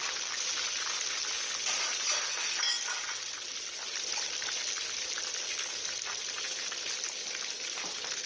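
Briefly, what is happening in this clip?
Whole fish deep-frying in hot oil in a steel wok: dense, steady sizzling and crackling from the bubbling oil.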